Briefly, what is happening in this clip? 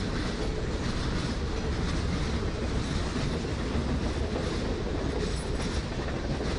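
Freight cars of a passing train rolling by: a steady rumble of steel wheels on the rails with continual clacking.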